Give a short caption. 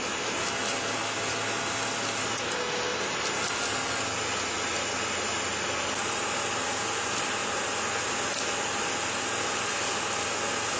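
Drilling rig's engine running steadily at idle, with a few faint clicks over it.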